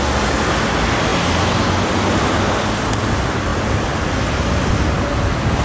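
Steady outdoor city background noise: a traffic-like rumble and hiss with no clear single source, with a short low bump about four and a half seconds in.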